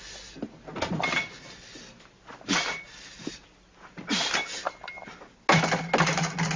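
A barbell being bench-pressed: about five bursts of effortful breathing and straining, with the metal bar and plates clanking. The longest and loudest comes about five and a half seconds in, when the bar is gripped from above.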